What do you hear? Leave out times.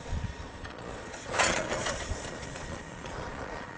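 A wheeled metal lawn leveller being pushed through topdressing sand, its frame scraping and dragging the sand across the lawn.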